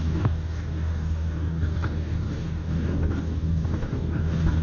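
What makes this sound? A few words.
boat engine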